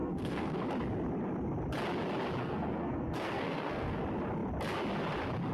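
Indoor aerial fireworks bursting under a stadium dome: four sharp bangs about a second and a half apart, each ringing on in the dome's echo, over a steady din.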